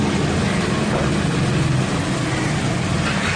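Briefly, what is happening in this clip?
Mutton with onions and spices sizzling as it fries in oil in a metal pot, over a steady low hum.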